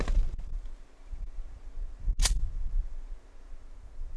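12-gauge Mossberg 590 Shockwave pump shotgun firing slugs: two sharp blasts about two seconds apart, one about two and a half seconds in and one near the end. The ringing of a shot fired just before is dying away at the start.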